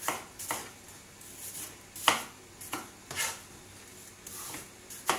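Kitchen knife chopping peeled apple into dice on a cutting board: about half a dozen sharp knocks of the blade on the board at uneven intervals.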